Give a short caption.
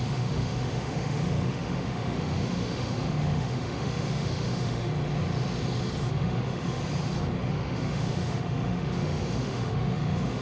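Benchtop spindle sander running steadily with a vacuum hooked up for dust collection, as plywood is sanded against the spinning drum.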